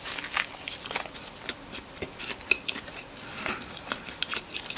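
Close-miked mouth sounds of biting into and chewing a soft white-bread sandwich filled with pandan custard and coconut: faint, scattered little clicks.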